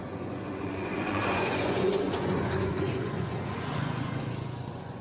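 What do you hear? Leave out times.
Passenger vehicle running along the road, heard from inside its open-windowed cabin.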